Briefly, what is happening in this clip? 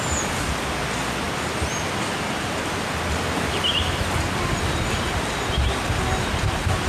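Outdoor ambience.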